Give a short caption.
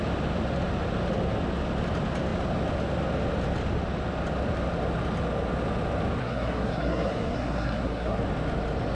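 Steady road and engine noise from a vehicle driving along a road, a continuous rumble with a faint engine note underneath.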